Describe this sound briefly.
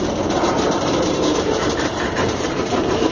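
Freight train tank cars rolling slowly past at close range: steel wheels rumbling and clacking over the rails, with many short knocks.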